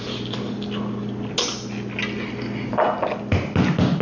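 Fork and glass clinking on a plate and countertop as the fork is set down and a drinking glass picked up: one sharp click about one and a half seconds in, then a quick cluster of knocks and clinks near the end.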